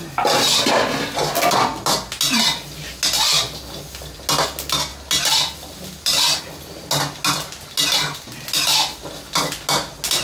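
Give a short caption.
Metal spatula scraping and clanking against a steel wok in quick, irregular strokes, stirring shallots, garlic and chilies that are being dry-roasted over a gas burner, with only a faint sizzle.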